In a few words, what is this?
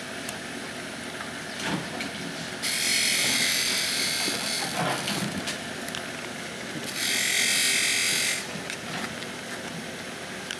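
power tool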